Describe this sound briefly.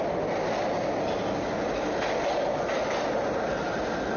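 New York City subway trains running through an underground station: a steady, loud rumble of wheels on rail with some clatter and squeal.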